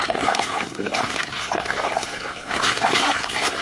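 Hands working through shallow muddy water and mud, with irregular small splashes, sloshing and trickling.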